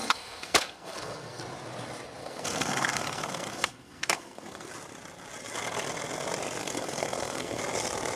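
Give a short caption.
Skateboard wheels rolling on concrete, broken by sharp clacks of the board popping, landing and grinding on a concrete ledge, trick after trick.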